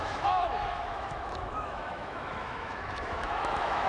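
Rugby match sound from the pitch: a steady stadium crowd murmur, with a few short shouts from players about half a second in and faint thuds of contact at the ruck.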